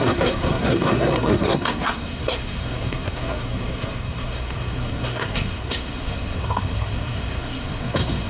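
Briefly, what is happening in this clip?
A hand cutter working through a white PVC sprinkler riser.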